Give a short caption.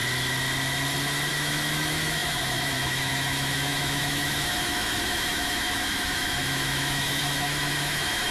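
Formula Ford race car's engine heard from the cockpit.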